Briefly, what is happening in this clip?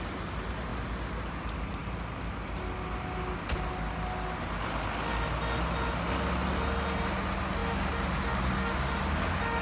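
John Deere farm tractors' engines running steadily as a line of them drives past, with horns sounding.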